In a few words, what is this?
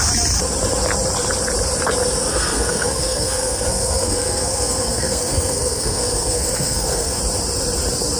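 cicada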